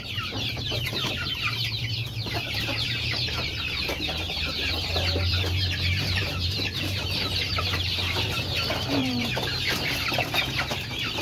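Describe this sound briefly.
Free-ranging native village chickens clucking in a coop, with scattered short calls over a steady, dense high-pitched chatter.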